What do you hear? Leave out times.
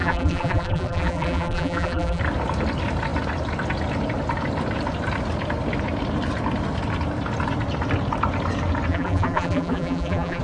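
Whole mojarras deep-frying in hot oil in a steel plow-disc pan: a steady sizzle with constant small pops and crackles.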